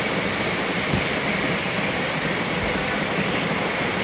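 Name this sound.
rain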